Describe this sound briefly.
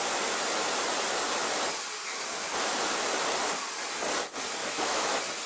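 Electric angle grinder with a cutting disc sawing into a granite countertop along the sink outline: a loud, steady grinding hiss with a few momentary dips.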